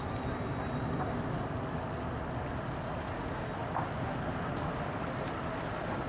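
Outboard motor idling steadily as a center-console boat moves slowly through the water. A short, sharp sound comes about three and a half seconds in.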